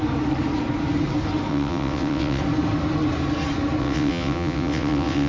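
A steady mechanical drone holding one low pitch over a dense noisy hiss, with a few faint clicks.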